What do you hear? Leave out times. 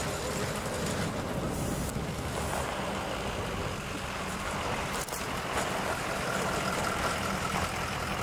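Parked emergency vehicles idling, a steady low engine hum.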